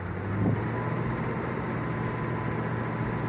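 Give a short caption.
Diesel engine of a wheel loader running under hydraulic load as its silage block cutter shears and lifts a block from a silage clamp.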